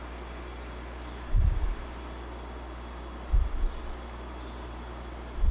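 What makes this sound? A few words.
swallow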